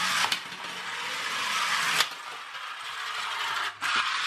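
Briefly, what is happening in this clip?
Small slot car electric motor, run on a 2S LiPo, spinning the plastic gear train of a TOMY toy boat at high speed: a loud, steady whirring of gears, broken by a few sharp knocks and short dips.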